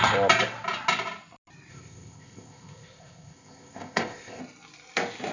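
Metal pan lid clattering and ringing as it is handled and set down. A few seconds later a spatula scrapes and knocks in a nonstick pan, a few strokes, as the dry-cooked vegetable thoran is stirred.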